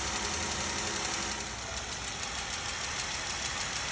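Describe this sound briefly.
Chrysler 3.6-liter Pentastar V6 of a 2016 Jeep Wrangler idling with a steady, bad tick. The tick comes from a rocker arm whose roller bearing has collapsed and scored the camshaft lobe.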